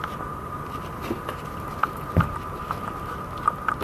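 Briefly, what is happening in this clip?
Maltese puppies play-wrestling: irregular light clicks and scuffles of their claws on a tiled floor, with soft chewing sounds from play-biting.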